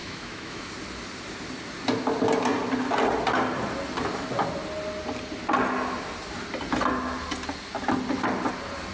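White plastic auger screws clunking and knocking against a stainless steel hopper and its drive shafts as they are slid into place by hand. A string of knocks starts about one and a half seconds in, with four sharper strikes in the second half.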